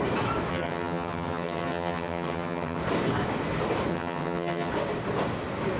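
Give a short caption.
Cabin of a JR East 719 series electric train running at speed: a steady rumble of wheels on rail with repeated clicks of the wheels over rail joints.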